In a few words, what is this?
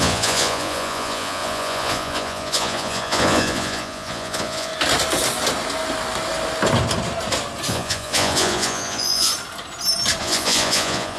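garbage truck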